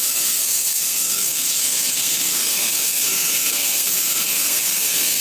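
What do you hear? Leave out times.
CNC plasma torch cutting 3 mm steel plate.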